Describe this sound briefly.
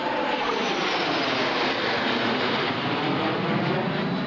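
Jet roar of a formation of three F-16 Fighting Falcons flying past.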